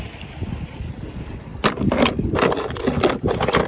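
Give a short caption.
Seaside ambience: sea water washing on rocks and wind on the microphone.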